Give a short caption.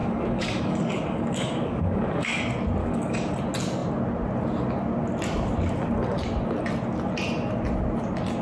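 Close-up eating sounds: chewing, wet squishes and scattered crunchy clicks as a person eats rice, fried food and raw vegetables by hand.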